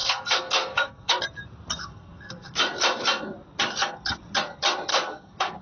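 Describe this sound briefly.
Katakat.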